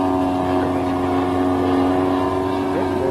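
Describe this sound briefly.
Radio-controlled model airplane's motor droning steadily in flight.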